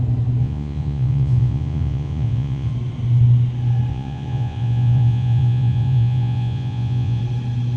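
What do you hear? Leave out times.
Guangzhou Metro Line 21 train pulling into the station behind platform screen doors: a low steady rumble throughout.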